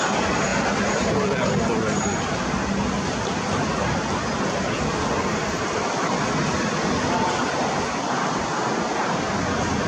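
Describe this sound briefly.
Steady city street noise: a continuous hiss and rumble of traffic, with faint voices mixed in.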